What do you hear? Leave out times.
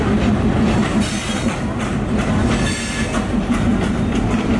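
Bangladesh Railway diesel locomotive passing slowly.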